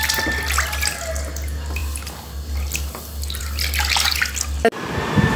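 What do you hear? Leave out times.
Hands swishing and rubbing vegetables in a tub of water.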